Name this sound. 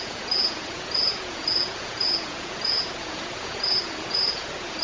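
cricket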